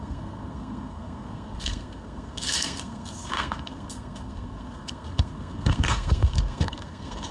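Scattered knocks, scrapes and crackles from footsteps and the phone being handled close to its microphone, loudest in a cluster about five and a half seconds in.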